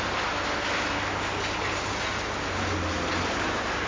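Caterpillar high-reach demolition excavator's diesel engine working hard, swelling and easing under load, with crunching and clattering as its attachment breaks up concrete and debris falls.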